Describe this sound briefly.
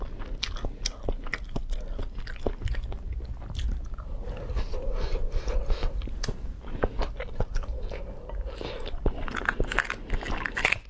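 Close-miked eating: chewing and crunching on huozhuzi, fertilized eggs with developing embryos, as a dense run of short crunches.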